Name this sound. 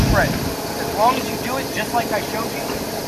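air compressor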